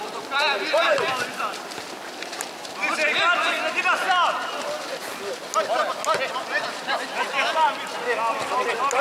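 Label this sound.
voices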